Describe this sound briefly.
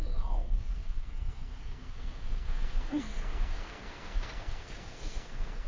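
Wind buffeting the microphone, a heavy, uneven low rumble.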